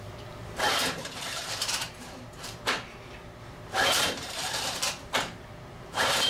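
Recoil starter of a 1980 Johnson 15 hp two-cylinder two-stroke outboard being pulled about three times, each pull a rush of rope and the engine spinning over, with no firing. The engine is not catching because its plugged carburetor is passing no fuel.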